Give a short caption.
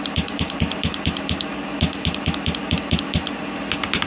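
KTT Red Wine linear mechanical keyboard switches (POM stem, 43 g spring, polycarbonate top housing) pressed over and over in a small switch tester, giving sharp, separate clacks.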